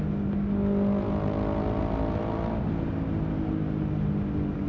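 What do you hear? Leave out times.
Ducati Sport Classic's air-cooled L-twin engine accelerating under way in a road tunnel. The note rises in pitch in two long pulls through the gears.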